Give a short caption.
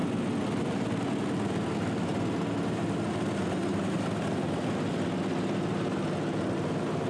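Small engines of several vintage garden tractors running as they drive past in a slow line, a steady drone of overlapping engine notes that shift as one machine after another goes by.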